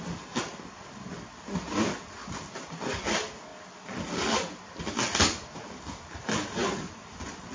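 Rubber balloons rubbing and thudding as a young monkey paws and pats them: a string of short squeaky rubs, about one every half second to second, the loudest about five seconds in.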